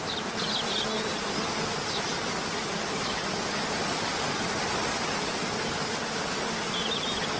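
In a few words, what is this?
waterfall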